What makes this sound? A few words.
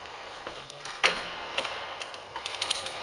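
pistol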